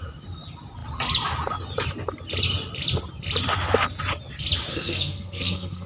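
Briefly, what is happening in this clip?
Small birds chirping, short high notes repeated in quick runs of four to six with brief gaps between runs.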